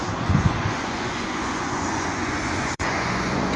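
Steady road traffic noise from a highway. The sound breaks off for an instant about two and a half seconds in, then goes on with a steady low hum.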